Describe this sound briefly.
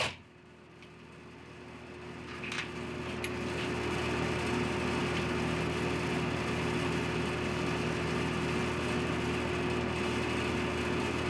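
Cordless drill/driver driving screws to fasten a drawer slide into a cabinet.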